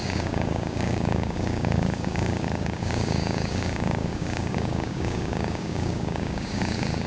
Sound effects > Animals
A recording of my cat purring
cat, kitten